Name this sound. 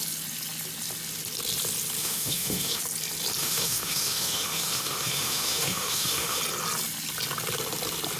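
water tap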